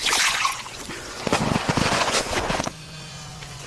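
Water sloshing and splashing in an ice-fishing hole as a small pike is slipped back in by hand, with a brief rush of noise just after the start and scattered clicks of ice and slush. In the last second it drops to a quieter low steady hum.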